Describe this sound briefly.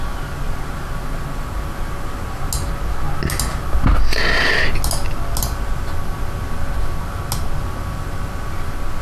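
Irregular clicking and tapping of a computer keyboard and mouse as settings are changed in software.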